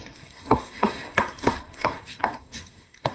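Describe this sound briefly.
Small dog howling.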